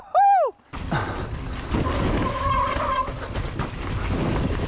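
Mountain bike descending a dirt singletrack: a steady rumble of tyres on dirt, bike rattle and wind on the camera mic. It opens with a rider's short whooping 'oh-oh-ohh', and a brief steady whine sounds about one and a half seconds in.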